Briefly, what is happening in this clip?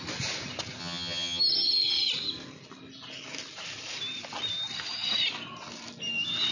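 Brahminy kites calling: hoarse, wavering mewing calls.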